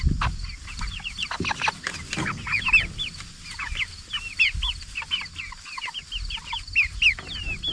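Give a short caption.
A flock of Cornish Cross broiler chickens peeping and clucking.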